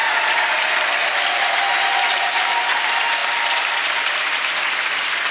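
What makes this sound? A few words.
applause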